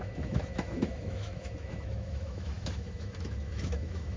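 Steady low rumble of an airliner cabin, its ventilation and engine noise, with a faint even hum and a few short knocks and rustles.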